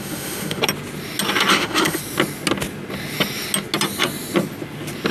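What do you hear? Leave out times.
A wrench clicking and knocking against the steel seat-rail mounting bolt of a car's front seat as the bolt is worked loose.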